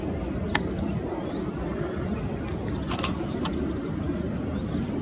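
Steady low rumble of a twin-engine Boeing 777 airliner taxiing at low power, heard across the airfield, with faint high chirping over it. Two short sharp clicks, one about a second in and one about three seconds in.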